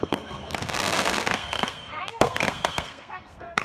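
Fireworks going off: a dense run of sharp cracks and crackling through the first two seconds, then a few separate loud bangs, the last pair near the end.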